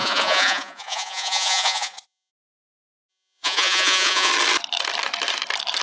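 Dry dog kibble rattling and scraping as a small jar is scooped through it in a plastic storage bin, then clattering as it is poured into a feeding bowl. The sound cuts out completely for about a second and a half midway, then resumes.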